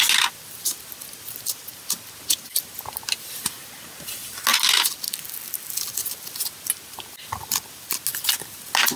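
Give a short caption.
Slime being handled and scooped from small plastic tubs into a stainless steel bowl: scattered sticky crackles and squishes with sharp clicks and taps of the plastic containers, in short bursts with quiet gaps between.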